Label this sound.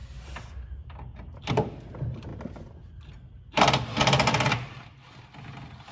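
impact driver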